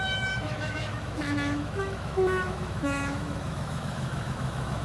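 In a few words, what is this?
diesel locomotive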